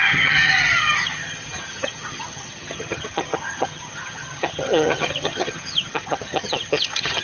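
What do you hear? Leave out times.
Gamefowl roosters crowing.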